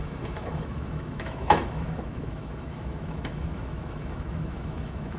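Beef cubes sizzling and simmering in their own juices in a skillet, over a low hum, while a wooden spatula stirs them. The spatula knocks once sharply against the pan about two seconds in, with a few lighter taps.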